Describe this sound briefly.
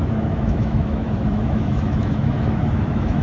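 Steady low rumble of road traffic and idling cars.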